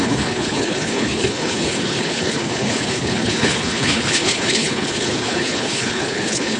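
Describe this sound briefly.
Passenger coaches of a departing express train rolling past along the platform, a continuous rumble of wheels on rails. It grows steadily louder as the train picks up speed.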